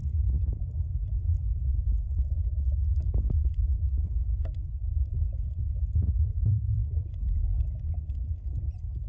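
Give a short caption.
Muffled underwater rumble of moving water against the submerged recorder, steady and low, with scattered short knocks and clicks.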